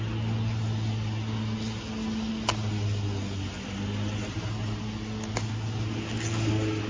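Steady low machine hum with a constant hiss, broken by a couple of short sharp clicks, about a third of the way in and again just past halfway.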